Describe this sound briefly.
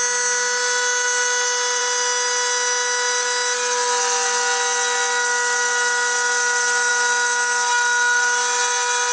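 Rotary tool mounted as the spindle of a small CNC mill, running with a steady high-pitched whine while its 2 mm two-flute end mill cuts into chipboard, with the hiss of the cut underneath.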